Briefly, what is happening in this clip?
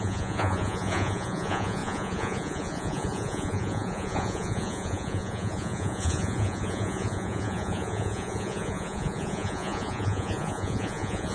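Vertical compound crusher and its feed conveyor running steadily, with a low electric-motor hum under a constant mechanical rumble.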